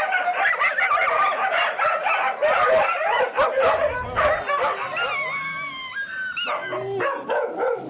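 Many caged dogs in a dog pound barking, yelping and whining at once, a dense chorus that thins out in the second half, with high whines sliding in pitch.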